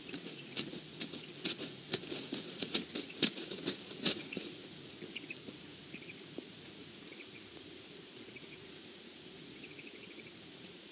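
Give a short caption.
Steady rain pattering in spruce forest.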